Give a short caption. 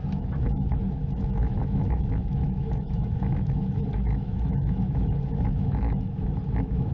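Wind and road noise on the microphone of a camera riding on a moving road bike, a heavy steady low rumble, with passing car traffic mixed in.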